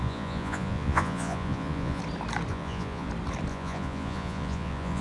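Alaskan malamute chewing a raw green bell pepper: irregular wet crunches and clicks as the dog bites off and chews pieces, with two sharper crunches, one about a second in and one near the end.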